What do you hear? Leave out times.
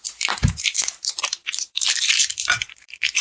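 Slime being worked from small plastic piping bags, giving a run of short crackling, sticky bursts with pauses between them.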